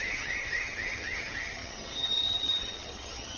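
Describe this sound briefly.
Rainforest birdsong over a steady high hiss.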